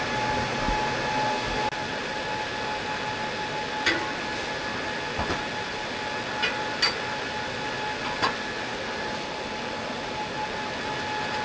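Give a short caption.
Steady machine hum with a constant high whine running under it, like a shop fan or air handler. A handful of short, sharp metallic clicks and taps stand out here and there.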